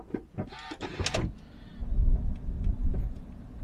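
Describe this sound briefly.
A few soft knocks.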